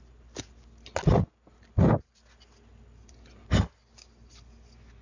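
A sanding block scratching lightly over a small black camera plate to roughen it for gluing, broken by three short, loud bumps about one, two and nearly four seconds in.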